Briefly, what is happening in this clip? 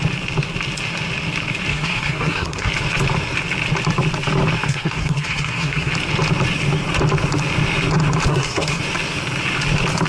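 Mountain bike ridden along a dirt single-track trail: continuous tyre noise on dirt and gravel with frequent rattles and knocks from the bike over bumps.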